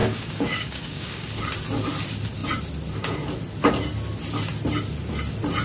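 A spatula stirring and scraping an onion-and-spice masala around a nonstick frying pan, in irregular scrapes about two a second, over a light sizzle of the spices frying in oil.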